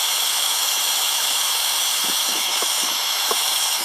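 Small handheld torch flame hissing steadily as it heats a solar-cable splice to flow solder, the wire being too thick for the soldering iron. The hiss cuts off near the end.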